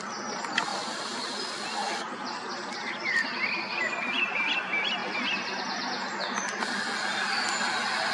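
Outdoor evening ambience: a steady low background hum with birds chirping, a few quick chirps around the middle. Twice a high hiss starts and stops abruptly, fitting the camera's zoom motor as the lens zooms out.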